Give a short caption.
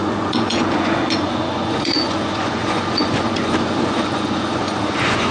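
Scattered metallic clinks and knocks from a metal lathe's three-jaw chuck as a stainless steel bar is fitted into its jaws and the chuck is tightened with its key.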